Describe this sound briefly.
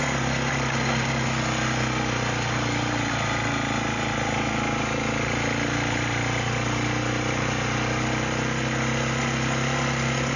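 ATV engine running at a steady, even speed while the quad is ridden along a gravel road.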